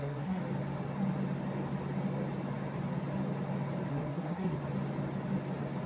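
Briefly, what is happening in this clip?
A steady low hum over an even hiss, from a running machine or appliance.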